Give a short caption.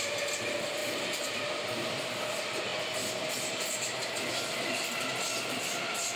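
Seibu 6000-series electric train accelerating out of a station and passing close by.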